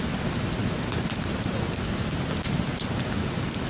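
Wood campfire crackling quietly, with scattered sharp pops and one louder snap about two and a half seconds in.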